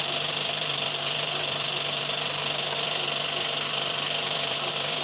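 Vintage cinema film projector running: a steady, rapid mechanical clatter from its film-advance mechanism over a constant motor hum and hiss.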